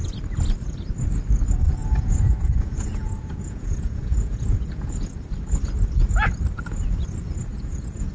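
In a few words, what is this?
francolin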